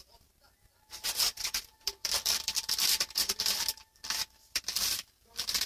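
Plastic wet-wipes pack and disposable diaper crinkling and rustling in irregular bursts as wipes are pulled out during a diaper change.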